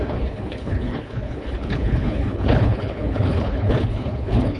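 Cab interior of a Mahindra Bolero pickup truck on the move: a steady low engine and road rumble with irregular knocks and rattles about once a second.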